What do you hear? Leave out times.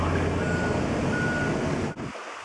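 Street traffic.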